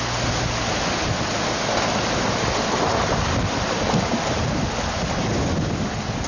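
Water splashing and churning around the wheels of a GMC Canyon pickup wading through a shallow river, mixed with wind buffeting the microphone.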